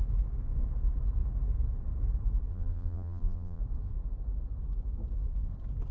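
Pickup truck driving on a gravel road, heard from inside the cab: a steady low rumble of tyres and road noise with faint scattered ticks.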